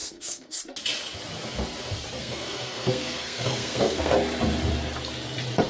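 A fast, regular pulsing, about four a second, stops about half a second in. Then a hand-held shower hose sprays water onto a soapy plastic car center-console frame in a bathtub, with a steady hiss and a few knocks as the part is handled.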